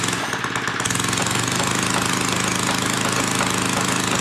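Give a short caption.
A Power Fist 79cc single-cylinder OHV four-stroke engine.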